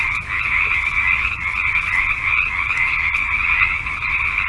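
Dense chorus of frogs calling, a steady unbroken din.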